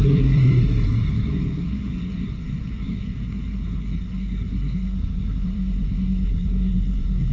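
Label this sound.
truck exhaust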